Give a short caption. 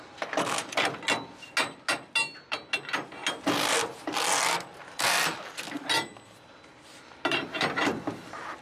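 Ratchet binder on a load-securement chain being cranked tight by hand, with a long run of sharp ratchet clicks and longer rasping, grinding strokes in between as the handle is worked.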